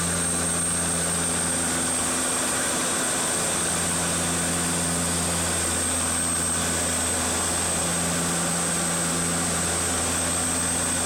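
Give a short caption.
Seaplane's propeller engines heard inside the cockpit during the landing approach: a steady loud drone over a thin high whine that drifts slightly lower.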